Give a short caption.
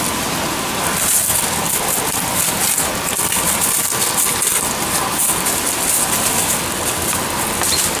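Ratonero Bodeguero Andaluz dog sniffing hard with its nose in dry leaf litter, following a vermin scent.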